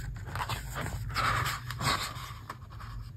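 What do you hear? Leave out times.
Pages of a glossy photo book being turned by hand: soft paper swishes and rustles.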